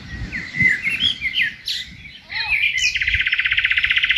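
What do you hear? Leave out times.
Songbirds singing and calling: several loud, fast rattling trills and many short chirps, over a low, steady wash of the sea.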